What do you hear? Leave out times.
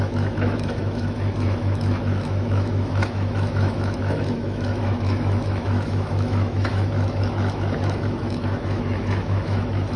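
Paper pencil making machine running: its electric motor and roller hum steadily at a low pitch, with occasional sharp clicks and knocks from the mechanism.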